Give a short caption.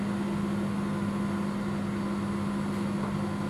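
Steady hum of building plant machinery.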